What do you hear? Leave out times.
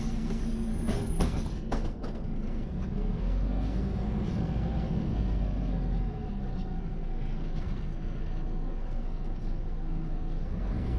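Scania OmniCity city bus heard from inside the passenger cabin: the engine runs steadily with a deep hum.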